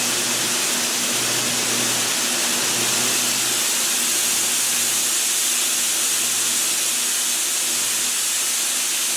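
Steady rushing hiss of corn seed moving through processing machinery, with a faint low motor hum underneath.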